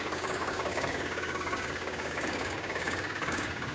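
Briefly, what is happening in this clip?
Steady engine-like running sound, typical of a vehicle engine.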